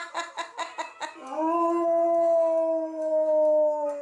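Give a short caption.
Czechoslovakian wolfdog howling.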